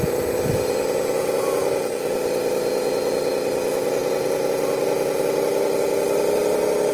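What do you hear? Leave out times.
Radio-controlled scale model of a Caterpillar D9T bulldozer running as it drives and turns, with a steady machine hum that shifts slowly in pitch.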